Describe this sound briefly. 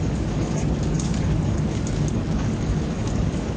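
Steady rain.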